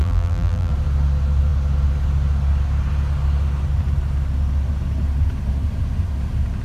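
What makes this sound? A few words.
car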